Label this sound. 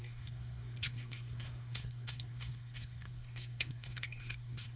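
paper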